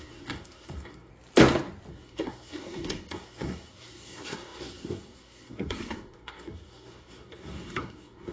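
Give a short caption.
Packaging being pulled off a plastic bird feeder: paper wrapping rustling and crinkling, with scattered knocks of the plastic feeder on a wooden table.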